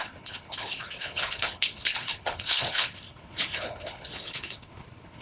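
A makeup brush roll and its wrapping being handled and unrolled: faint, irregular rustling and crinkling, stopping shortly before the end.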